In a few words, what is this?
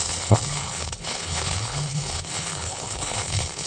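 welder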